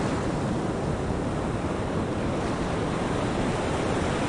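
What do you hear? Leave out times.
Ocean surf.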